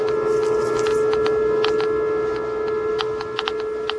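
Geiger counter clicking irregularly, its probe held over the ground to pick up lingering radioactivity; the clicks are scattered at first and come more often in the last second. A steady hum runs underneath.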